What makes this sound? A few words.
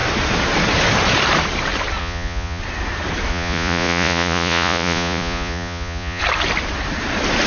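ocean waves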